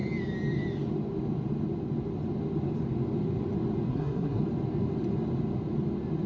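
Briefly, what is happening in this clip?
Steady cabin roar inside a Boeing 777-300ER in flight, heard beside the wing: its GE90 turbofans and the air rushing past the fuselage make an even, deep noise that does not change.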